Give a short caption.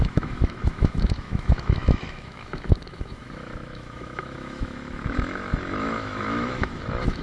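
Dirt bike engine revving up and down between gear changes as it races over a motocross track, heard from a helmet-mounted camera, with frequent knocks and jolts from the bumps.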